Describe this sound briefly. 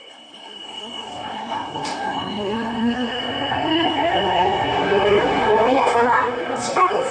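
Sapporo Municipal Subway Namboku Line 5000-series rubber-tyred train pulling away: the traction motor whine rises steadily in pitch as the running noise builds. A steady high tone runs through most of it.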